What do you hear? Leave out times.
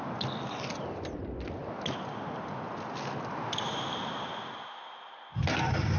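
BMX bike being ridden.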